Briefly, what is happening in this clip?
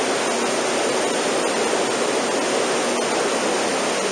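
Steady rush of wind over the microphone from a Honda NC700 motorcycle at expressway speed, with the bike's parallel-twin engine droning faintly underneath.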